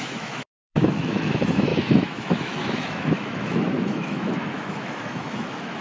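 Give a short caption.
Urban street ambience with road traffic and an uneven low rumble.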